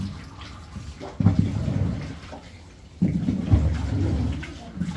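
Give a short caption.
Water gushing from a hose and splashing onto a concrete wall and floor, with a stiff broom scrubbing the wet floor and a few short knocks along the way.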